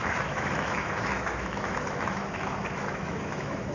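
Spectators applauding at the end of a tennis match: steady clapping that slowly fades.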